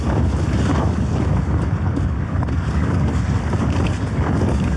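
Gale-force storm wind buffeting a Hilleberg solo tent, the tent fabric shaking and flapping loudly in irregular gusts.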